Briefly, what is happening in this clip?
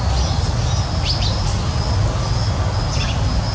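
Insects chirping in an even, high-pitched pulse over a steady low rumble.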